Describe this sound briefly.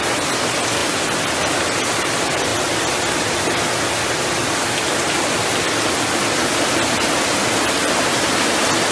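Heavy rain and floodwater rushing along a flooded street, a steady loud hiss with no let-up.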